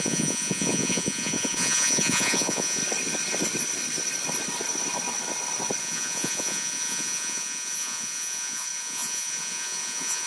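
An electric motor spinning an abrasive wheel, with rusty steel generator parts pressed against it to strip the rust: a steady motor whine under a scraping hiss. The scraping is loudest about one and a half to two and a half seconds in.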